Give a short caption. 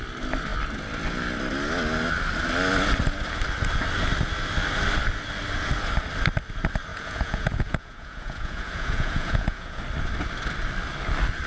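KTM 300 EXC two-stroke single-cylinder dirt bike engine ridden under load, its note rising and falling as the throttle opens and closes.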